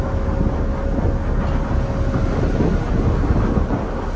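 Strong wind rumbling on the microphone over the rush of rough sea and wake water breaking along a Manly ferry's hull. A faint steady hum sits under it for the first couple of seconds.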